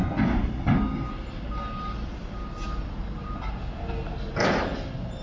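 A construction machine's reversing alarm beeps about once a second over the low, steady rumble of diesel machinery. A short, loud noise cuts in near the end.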